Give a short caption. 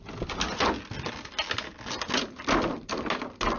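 Clear plastic blister tray of an action-figure package being handled and turned over, crackling and clicking with irregular knocks and rustles.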